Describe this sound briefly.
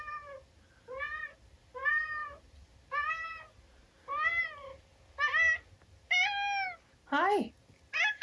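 Cat meowing over and over with a plush toy in its mouth.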